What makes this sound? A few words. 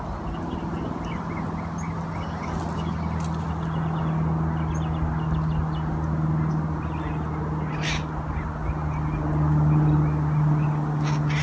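parakeet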